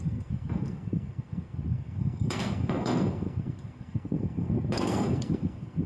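Rusty steel parts of a hand-operated animal hair clipper clinking and scraping against each other as the clipper is taken apart by hand, over a low rustle of handling. There are several short scrapes, the loudest a little before the middle and about four and a half seconds in.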